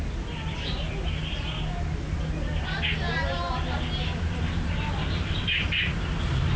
Birds singing, In the cave trail, Traffic Sound
Zoom H2n MS +XY
Liuqiu Township, Pingtung County, Taiwan, 1 November